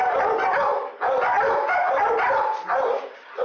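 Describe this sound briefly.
Kennelled shelter dogs barking and yelping together: a loud, nearly unbroken din of overlapping barks.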